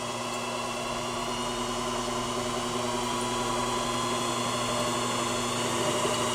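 Brushed washing-machine-style motor running fast and belt-driving a three-phase induction motor used as a generator: a steady whine with several tones that grows slightly louder. The small motor is labouring under the load of the generator charging a 12 V battery.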